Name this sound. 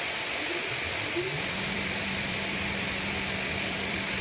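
chicks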